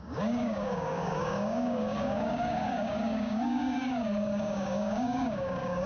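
ImpulseRC Reverb 5-inch FPV racing quadcopter's brushless motors and three-blade HQProp props whining loudly in flight. The pitch rises and falls with each throttle change, after a brief throttle chop and dip right at the start.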